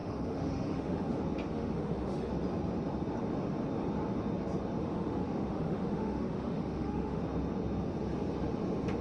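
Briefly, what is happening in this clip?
Berlin U-Bahn train running, heard from inside the car.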